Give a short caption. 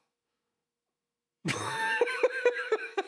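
A man laughing.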